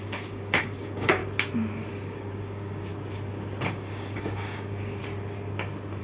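Handling noise of a smartphone being turned over in the hand: a few faint, sharp clicks and taps, the loudest about a half and one seconds in, over a steady low hum.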